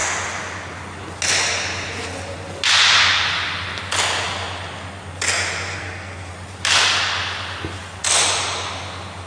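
A sharp swish-like hit repeating evenly, eight times about every one and a half seconds, each one dying away over about a second, over a faint low hum.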